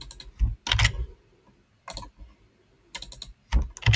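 Computer keyboard keystrokes in a few short, scattered clusters with quiet gaps between them.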